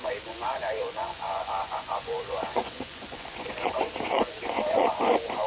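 Speech only: a person talking in a radio interview recording.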